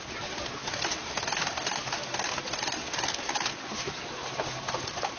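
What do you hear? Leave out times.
Hand whisk beating butter and cocoa powder in a bowl, a fast, uneven run of clicking and scraping strokes against the bowl.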